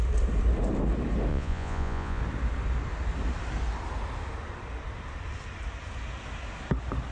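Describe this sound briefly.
Road traffic noise with a heavy low rumble of wind on the microphone, recorded on the move.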